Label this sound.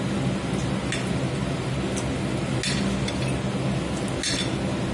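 fork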